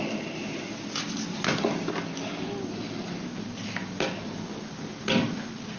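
Staples being pried out of a stapled paper booklet by hand: a few sharp, scattered clicks over faint paper handling.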